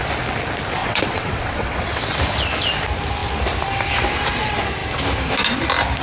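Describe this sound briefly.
A pot of braising liquid with a whole chicken, eggs and pak choi, bubbling steadily at a simmer.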